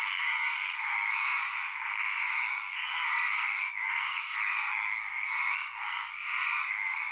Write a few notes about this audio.
A recording made on the way home from the local bar. SonyWM D6 C cassette recorder and Sony ECMS 907